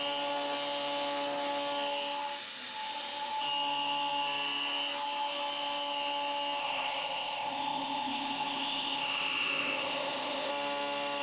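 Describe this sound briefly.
Novakon CNC mill cutting an aluminium block with an end mill: steady spindle whine and cutting noise.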